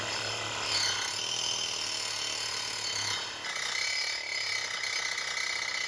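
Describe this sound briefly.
Ryobi 18-volt cordless reciprocating saw cutting through thick-walled steel pipe, its blade rasping steadily against the metal.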